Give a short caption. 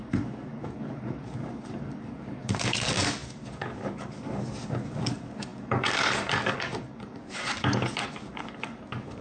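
A deck of tarot cards being shuffled by hand: papery riffles and slides come in uneven bursts with small clicks between them.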